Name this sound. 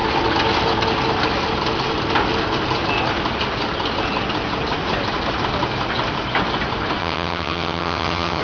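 stationary engine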